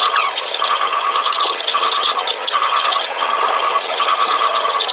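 Socket ratchet wrench clicking in short quick runs, a little more than one run a second, as the nuts on a Bajaj scooter's wheel rim are tightened.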